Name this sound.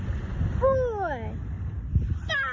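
human voice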